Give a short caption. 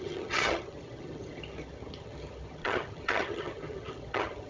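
Scattered sharp plastic clacks and knocks from a sippy cup and baby feeding utensils being handled and set against a high-chair tray, six or so in all.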